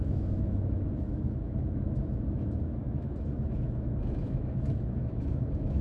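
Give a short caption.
Steady low rumble of a car cruising at highway speed, tyre and engine noise heard from inside the cabin.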